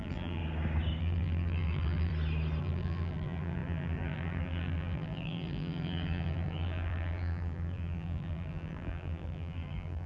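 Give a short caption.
Low steady drone of a passing aircraft.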